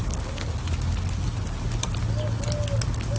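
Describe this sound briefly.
Charcoal embers burning, with scattered faint crackles and ticks over a steady low rumble.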